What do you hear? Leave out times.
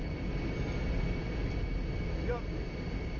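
Flight-deck noise of an Ilyushin Il-76 on a low pass: the steady low noise of its four turbofan engines and the airflow.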